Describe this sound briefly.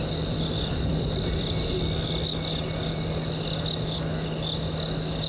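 Night chorus of crickets chirping in fast, dense pulses.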